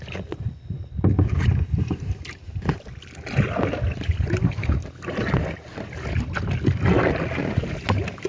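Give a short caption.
Gear being handled in a small plastic pedal boat: several sharp knocks and clicks against the hull, with scraping and rustling in between.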